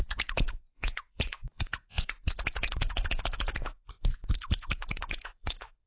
Floppy Jelly Goo Sounds.
dungeonsanddragons, slime, goo, slop, rpg, podcast, storytelling, fantasy, monster, dungeons, dnd, jelly, floppy, dragons, mush, gross